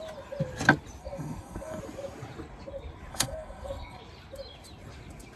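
A pigeon cooing in a run of short repeated notes until about four and a half seconds in, with two sharp clicks, about a half and three and a half seconds in, from hand work on the van's engine as the EGR valve fittings are undone.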